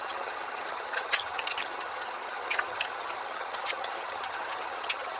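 Small belongings being packed into a small leather shoulder bag: scattered light clicks and taps as the items are handled and dropped in, over a steady hiss of background noise.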